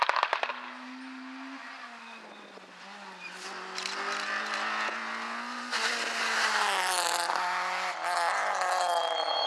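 Rally cars at speed: a run of sharp exhaust cracks from a Mitsubishi Lancer Evolution rally car as it pulls away, its engine note fading. Then a Citroën Saxo rally car's engine comes up hard, rising and falling through gear changes, with a brief tyre squeal near the end as it turns through a bend.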